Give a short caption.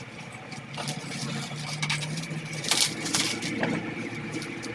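Paper wrapping rustling and crinkling as glass bottles and jars are unwrapped by hand, with scattered light clinks and knocks of glass and cardboard. A faint steady high tone runs underneath.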